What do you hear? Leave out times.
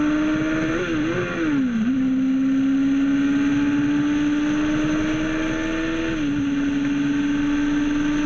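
Formula 2 racing car's engine heard onboard at racing speed.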